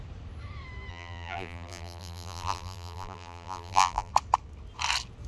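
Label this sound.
cat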